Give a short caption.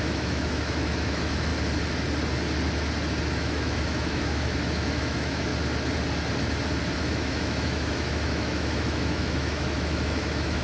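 Stopped diesel express train idling at the platform: a steady, unchanging low engine drone.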